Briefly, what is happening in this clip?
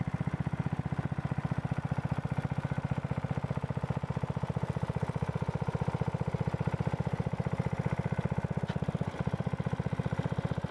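Cast-iron single-cylinder Briggs & Stratton Model 14 engine on a Simplicity VA walk-behind tractor, running steadily as it pulls the rear cultivator through the soil.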